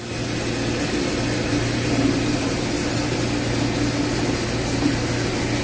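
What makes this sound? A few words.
background noise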